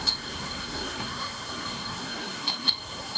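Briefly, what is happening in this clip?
Abrasive belt grinder running with a steady high whine while a steel bar is held against the belt, grinding and throwing sparks.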